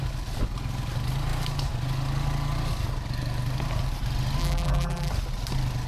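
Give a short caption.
Small engine of a homemade all-wheel-drive off-road motorcycle running at low, steady revs while crawling through thick vegetation, with rattling clatter from the machine.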